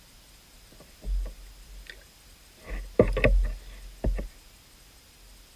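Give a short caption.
A few dull knocks and thumps on the plastic kayak as a red drum is unhooked with pliers and handled.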